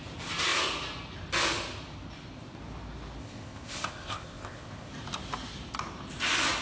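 Handling sounds from the plastic case and circuit board of an opened LCD projector: three short scraping rustles as the board and its cables are moved. Between them comes a scatter of small sharp clicks as a screwdriver is set against the board's screws.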